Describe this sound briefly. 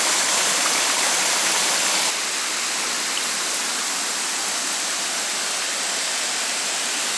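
Water rushing and splashing over rocks in a small waterfall and shallow stream, a steady hiss.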